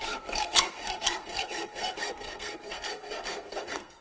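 Hacksaw cutting 1/8-inch by 3/4-inch flat steel bar clamped in a vise, with quick, even back-and-forth strokes. The strokes stop about four seconds in as the cut closes out.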